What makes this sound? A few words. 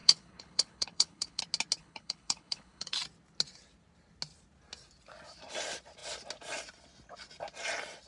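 eating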